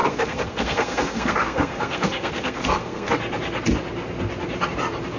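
Labrador retriever panting quickly and steadily, with a few sharp taps, the loudest about three and a half seconds in.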